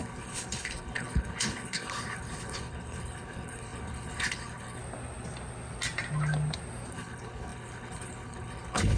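Small scattered clicks and scrapes of a hand pick tool working a rubber coolant hose loose from its engine outlet, with a short, louder clatter near the end as the hose comes free.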